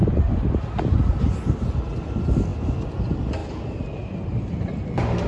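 Wind buffeting the microphone over the low rumble of city street traffic, with faint thin tones drifting above. Near the end the sound changes at once to a steadier low traffic hum.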